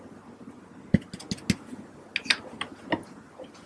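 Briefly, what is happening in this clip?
Pressed eyeshadow being scraped and picked out of its palette pans with a small plastic spatula: irregular short scratches and light clicks with quiet gaps between them.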